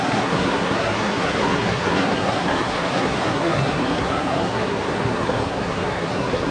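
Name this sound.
river rapids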